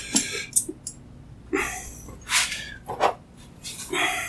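Short, faint puffs of hissing air and small clicks from an air-hose chuck on the valve stem of an alloy motorcycle wheel, with near-silent gaps between them, as the tire is being topped up to pressure.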